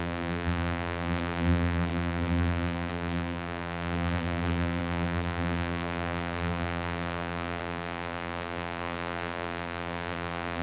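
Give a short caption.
Heavy rain falling steadily.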